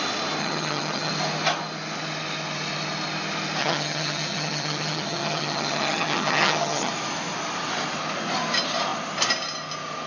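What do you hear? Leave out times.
Hitachi ZX330LC hydraulic excavator working: its diesel engine runs steadily while the hydraulics whine, the pitch dipping and rising as the boom and bucket move under load, with scattered knocks from the bucket and soil.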